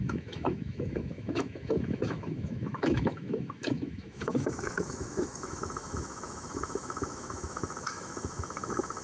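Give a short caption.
Sea water lapping and sloshing at a floating fish pen, with irregular knocks and a couple of louder thuds.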